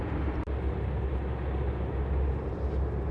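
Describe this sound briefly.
Double-decker coach bus driving on a highway.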